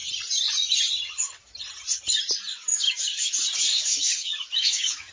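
A flock of caged budgerigars chattering and chirping without pause, many high, scratchy calls overlapping. A single small knock about halfway through.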